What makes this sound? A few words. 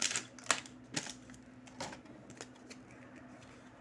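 card wrapper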